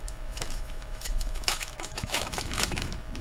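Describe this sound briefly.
A sealed trading-card pack wrapper being torn open and crinkled by hand.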